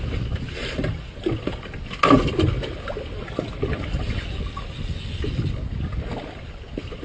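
Steady low rumble of a boat at sea. About two seconds in, a single sharp knock rings briefly: a landing net knocking against the boat's gunwale as it is set down.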